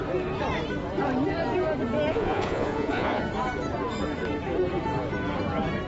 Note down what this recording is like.
behind the baseball backstop, in the bleachers, classic baseball, no gloves, hand-turned bats, and a casual atmosphere...